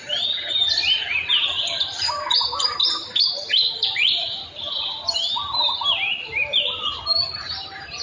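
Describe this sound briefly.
Several birds chirping and calling together in a dense chorus.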